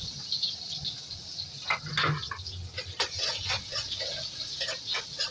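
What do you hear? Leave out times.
Soybean and potato frying in hot oil in a kadhai: a steady sizzle, with the metal spatula scraping and clinking against the pan.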